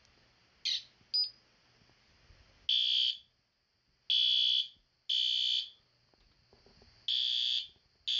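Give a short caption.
System Sensor Spectralert Advance PC2W ceiling-mount horn strobe sounding the temporal-three fire alarm code at its low-volume setting.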